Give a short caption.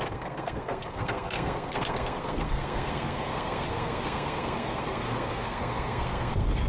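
Heavy rain pelting a car's windshield and roof: a steady hiss dense with sharp drop impacts.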